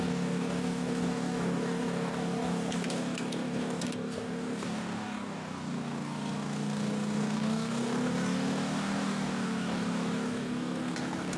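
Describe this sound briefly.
Small engine running steadily with an even hum.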